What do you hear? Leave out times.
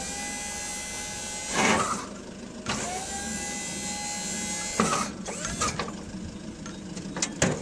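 Nissan Cabstar 45.13 light truck driving and pushing snow with a front plow blade.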